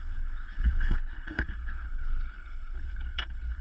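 Wind buffeting the microphone of a pole-mounted action camera during a rope swing: a steady low rumble with a thin high hum underneath and scattered clicks and knocks.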